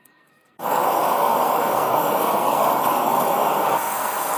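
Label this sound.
machine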